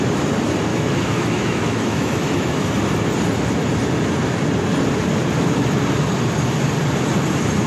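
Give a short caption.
Long freight train of covered wagons rolling past at speed: a loud, steady rumble and rattle of wheels on the rails.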